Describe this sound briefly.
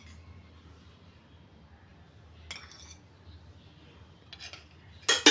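A metal spoon clinking against steel cookware: a few single clinks.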